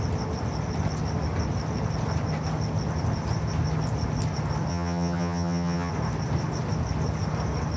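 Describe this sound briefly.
Crickets chirping in a steady, high-pitched, evenly pulsing trill over a low, steady background rumble.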